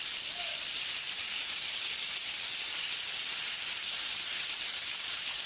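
Audience applauding steadily, a dense clatter of many hands that fades as the speaker resumes.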